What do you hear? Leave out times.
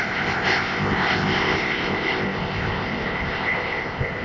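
Airbus A340-500's four Rolls-Royce Trent 500 turbofans at climb power after takeoff, the jet noise swelling loud as the airliner passes overhead.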